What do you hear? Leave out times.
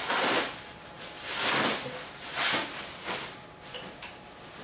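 Plastic packaging wrap crinkling and rustling in a series of irregular swishes as it is pulled and cut off a scooter seat.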